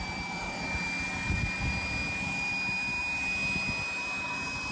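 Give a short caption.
Cordless battery blower, likely a Milwaukee M12 compact blower, running steadily and blasting snow off a vehicle's hood and windshield.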